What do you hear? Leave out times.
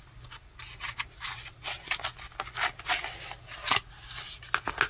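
Hands opening a small cardboard eyeliner box: crackling and tearing of the packaging with sharp clicks and scrapes.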